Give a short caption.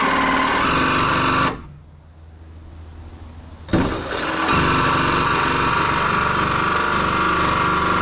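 Cordless drill boring pilot holes through the van's sheet-steel door panel.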